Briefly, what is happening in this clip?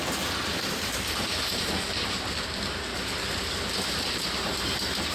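Cabin noise inside a moving articulated city bus: a steady low engine hum under road noise, with the seats, poles and body panels rattling.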